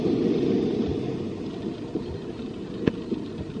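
Muffled low rumble of seaside ambience, slowly fading, with a single click about three seconds in.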